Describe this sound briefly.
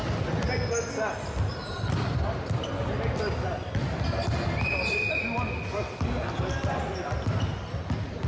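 Volleyballs being hit and bouncing on a hardwood sports-hall floor during a warm-up, a steady run of sharp slaps and thuds echoing in the large hall, with voices around.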